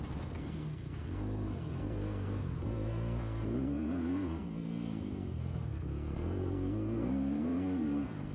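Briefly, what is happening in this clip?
Carbureted 2011 Yamaha YZ250F's 250 cc four-stroke single-cylinder engine revving hard under riding. Its pitch climbs and drops again and again as the rider accelerates, shifts and backs off the throttle.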